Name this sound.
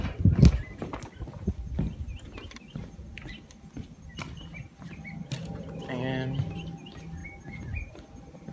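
footsteps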